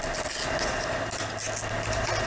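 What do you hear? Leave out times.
Paper backing being peeled off adhesive name-tag stickers: a run of small, irregular crackles and paper rustles.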